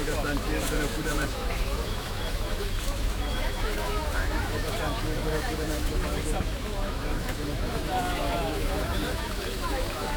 Paris, Marché Richard Lenoir, charity collector
Marché Richard Lenoir_Sunday market. Charity collector competing unsuccessfully for soundspace against market sound and fountain!